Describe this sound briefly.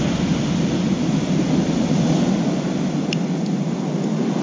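Ocean surf breaking close by, with wind buffeting the microphone.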